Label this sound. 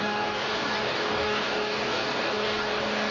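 engine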